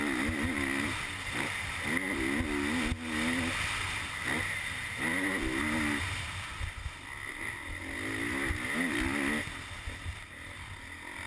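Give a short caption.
Honda CRF450R single-cylinder four-stroke motocross engine, heard from a camera mounted on the bike, repeatedly revving up hard and backing off the throttle as it is ridden around a dirt track. A few sharp knocks cut through.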